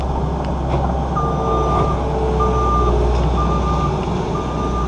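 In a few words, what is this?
skid steer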